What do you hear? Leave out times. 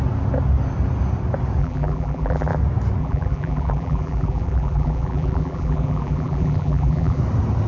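Steady low rumble of a car engine idling.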